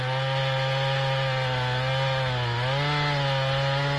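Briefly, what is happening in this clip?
Husqvarna 262XP two-stroke chainsaw, freshly rebuilt with a new piston, seals and carburettor diaphragm kit, running at high revs with its pitch dipping several times.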